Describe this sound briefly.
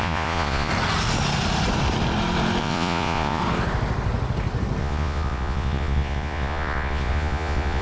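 Wind buffeting the microphone on a moving motor scooter, a steady low rumble over the scooter's small engine running. Traffic swells and fades a few times as other vehicles pass.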